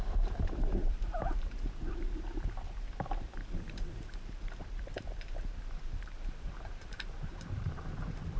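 Underwater ambience picked up by a camera in its housing: a steady low rumble of moving water with scattered short clicks and pops.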